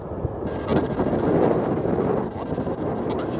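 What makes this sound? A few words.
jet engine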